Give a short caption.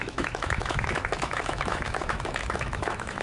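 A small group of people applauding.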